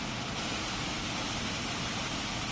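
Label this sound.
waterfall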